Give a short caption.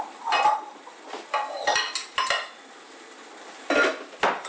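Mixing bowls and metal kitchenware clattering and clinking as dishes are handled: a run of irregular knocks and clinks, some ringing briefly.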